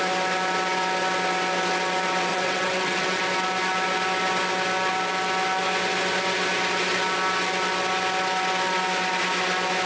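Raptor prototype's turbocharged diesel engine running steadily at about 90% throttle during a ground run-up, heard inside the cockpit as an even drone with a fixed pitch.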